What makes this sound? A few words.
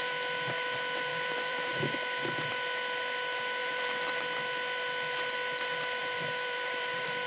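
light fixture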